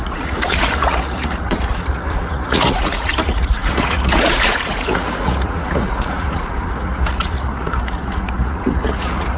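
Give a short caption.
Water splashing and knocking around a kayak while a hooked striped bass is fought, over wind rumbling on the microphone. The splashes and knocks come at irregular moments.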